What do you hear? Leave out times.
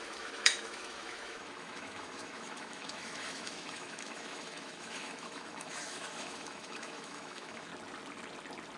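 Green curry sauce boiling hard in a heavy pan, a steady bubbling sizzle.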